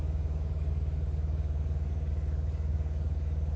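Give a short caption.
River cable ferry's engine running with a steady low drone during the crossing.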